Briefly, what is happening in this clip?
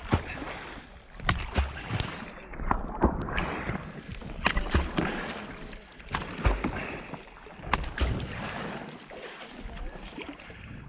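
Sea kayak being paddled with a Lendal paddle.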